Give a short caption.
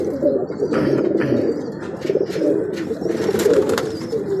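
A flock of domestic pigeons cooing, many overlapping calls making a continuous low sound, with a few short high chirps above it.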